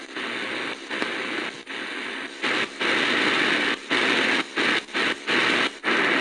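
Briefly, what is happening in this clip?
Static hiss from the RRS RS-661BT portable radio's speaker on the shortwave band as the tuning dial is turned between stations.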